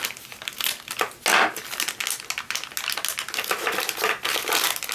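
Thin clear plastic parts bag crinkling as it is handled and opened, with a run of small crackles and one louder crackle about one and a half seconds in.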